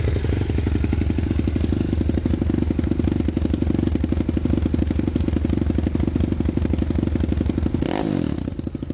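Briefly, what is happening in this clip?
Dream Pitbike 165cc single-cylinder engine running through its exhaust.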